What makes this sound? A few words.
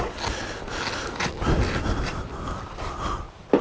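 motorcycle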